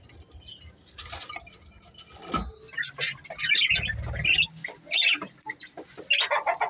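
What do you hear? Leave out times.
Lovebirds calling.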